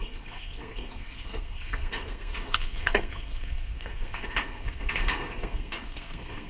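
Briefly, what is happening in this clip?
Chickens clucking in short, scattered calls.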